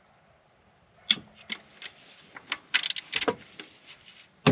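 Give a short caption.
Hand ratchet clicking in short quick runs, with metal clinks and knocks of socket and tools, as the mounting bolts of a Kia Telluride's oil filter housing are run down. The clicks come irregularly, some single and some in rapid strings.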